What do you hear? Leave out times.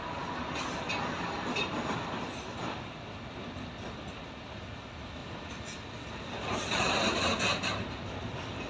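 Intermodal freight train of flat wagons loaded with swap bodies and containers rolling past, wheels knocking over rail joints.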